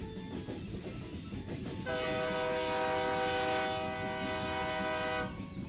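Train rolling on the rails with a low rumble and clatter, and a train horn sounding one long blast of several notes at once, starting about two seconds in and lasting about three seconds.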